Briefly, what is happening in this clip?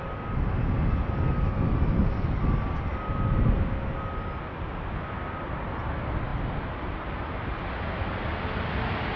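Air Canada Boeing 787-9 Dreamliner's jet engines, growing louder and brighter as the aircraft comes closer, with a few steady tones shifting in pitch.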